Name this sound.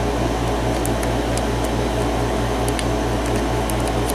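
machine hum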